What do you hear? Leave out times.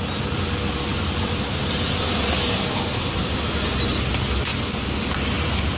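Steady low rumble.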